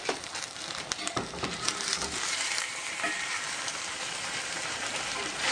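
A chicken egg sizzling as it fries in a cast iron skillet, while a metal spatula scrapes and clicks against the pan as it lifts and turns the egg. The sizzle grows louder about one and a half seconds in.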